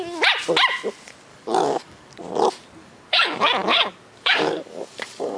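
Two ten-week-old Cardigan Welsh Corgi puppies play-fighting, giving a string of short high yaps, little barks and growls.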